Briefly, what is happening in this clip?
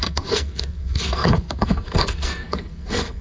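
Hands working wiring connectors and plastic trim under a car's dashboard: scattered plastic clicks, knocks and scraping over a steady low hum.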